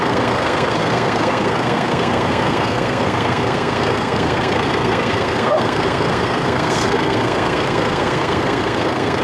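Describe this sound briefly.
DAF tractor unit's diesel engine running steadily at low revs while the truck manoeuvres slowly.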